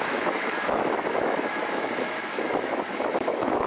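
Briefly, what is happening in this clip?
Loud, steady engine noise with no breaks or changes in pitch.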